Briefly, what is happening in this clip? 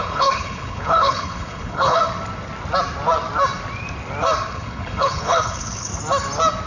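Geese honking over and over, short calls in quick irregular runs.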